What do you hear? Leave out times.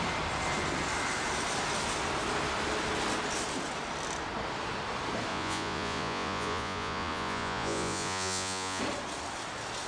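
Large goods elevator car travelling in its shaft, giving a steady rushing hum.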